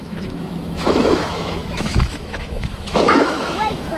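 A monofilament cast net is thrown out and lands on the water with a splash, against outdoor background noise. Brief low vocal sounds come about a second in and again near the end.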